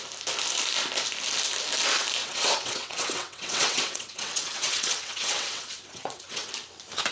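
Crinkling of the packet of a new pair of tights as it is opened and the tights are pulled out: irregular rustles with one sharp, louder crackle about one and a half seconds in, dying away near the end.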